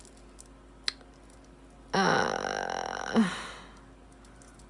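A short throaty vocal sound from a woman, about a second and a half long, falling in pitch at the start and ending with a louder blip. A few light clicks of earrings being handled on the towel come before it.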